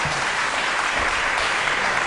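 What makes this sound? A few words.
audience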